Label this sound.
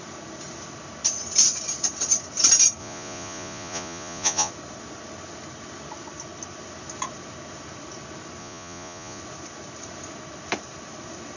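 dishes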